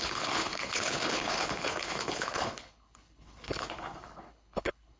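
Plastic snack bag crinkling as it is opened and handled, a dense crackling for nearly three seconds, then a few faint rustles and near quiet.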